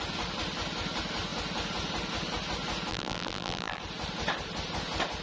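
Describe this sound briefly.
Band sawmill's engine running steadily with an even low pulse.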